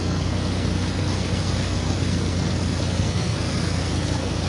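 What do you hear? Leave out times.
Motorcycle engine running at a steady speed through a flooded street, with a constant rush of water spray under the wheels.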